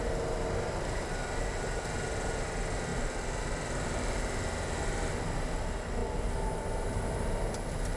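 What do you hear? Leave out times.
Steady rumble of a vehicle driving slowly over a rough, muddy lane, as heard from inside the cabin: engine, tyres and body noise mixed into one constant drone.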